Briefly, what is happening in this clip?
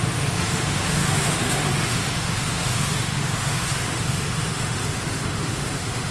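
Steady outdoor background noise: a low hum under an even hiss, with no distinct events.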